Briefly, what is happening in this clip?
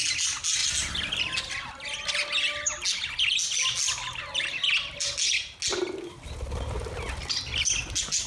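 A flock of budgerigars chattering together in rapid runs of high chirps and squawks, with brief lulls between bursts.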